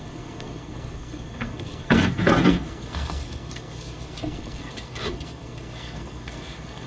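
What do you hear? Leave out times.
Trailer hub and brake drum being pushed and wiggled onto the axle spindle by hand.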